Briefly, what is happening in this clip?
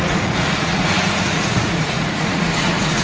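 Basket mill running under test.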